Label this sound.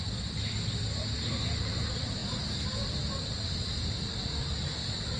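crickets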